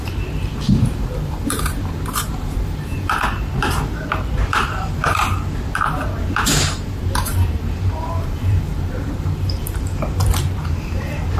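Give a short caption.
Eating sounds: a plastic fork clicking and scraping against a plate and mouth noises from chewing rice and beans, in scattered small clicks that come in clusters, over a faint low hum.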